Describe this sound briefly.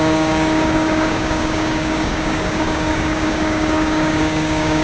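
Turnigy 330 W electric motor of a T2M Windstar 180 motor glider turning a 10x6 propeller, a steady loud whine at full power, heard from a camera on the fuselage.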